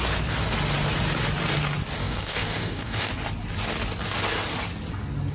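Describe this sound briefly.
Clear plastic packaging crinkling and crackling as it is handled and opened to take out a pillowcase.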